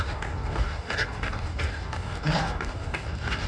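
A runner's breathing and footfalls while running, over a steady low wind rumble on the phone's microphone. A short voiced breath or grunt comes in a little past halfway.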